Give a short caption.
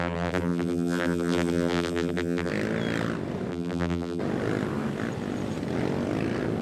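Several dirt bike engines racing together, each one revving up and dropping back again and again as the bikes accelerate and shift, with the engines overlapping one another.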